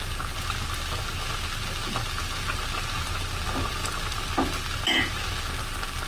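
Food sizzling steadily and gently in a pan on very low heat, with a couple of light clicks and one sharp knock, like a utensil against cookware, about four and a half seconds in.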